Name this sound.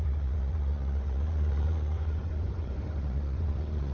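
car engine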